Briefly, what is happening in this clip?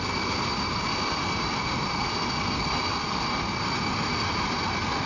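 Steady turbine whine over a loud rushing roar from a parked Antonov An-124 with its turbines running.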